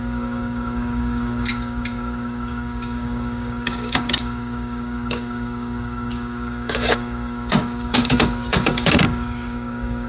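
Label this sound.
metal bowl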